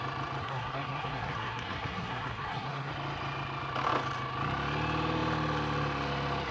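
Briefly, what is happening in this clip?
BSA A65 Thunderbolt's 650 cc parallel-twin engine idling steadily in slow traffic.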